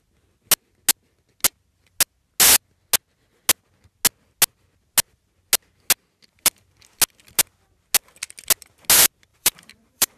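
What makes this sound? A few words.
clicks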